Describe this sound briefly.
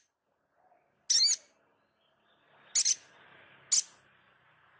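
Olive-backed sunbird (sogok ontong) calling.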